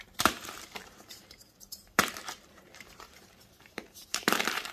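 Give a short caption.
Blocks of gym chalk crushed and broken apart by bare hands: soft, powdery crunching and crumbling.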